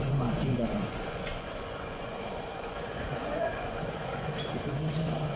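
Insects droning in a steady high-pitched hum, with faint voices murmuring now and then underneath.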